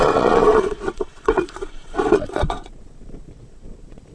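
Cast-iron Dutch oven lid, loaded with hot coals, being set back on the pot: a grating metal-on-metal scrape, then a few sharp clanks about one and a half and two and a half seconds in as it seats on the rim.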